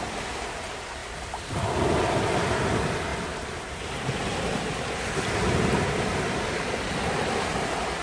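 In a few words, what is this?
sea waves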